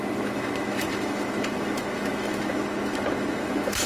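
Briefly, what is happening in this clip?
A 3.5-inch floppy disk being pulled from one drive of an HP 9121D dual floppy unit and pushed into the other: a few faint plastic clicks.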